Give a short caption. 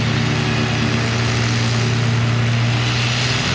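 P-51 Mustang's V-12 piston engine running as the plane rolls along the runway.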